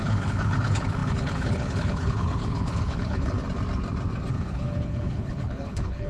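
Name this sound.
boat engine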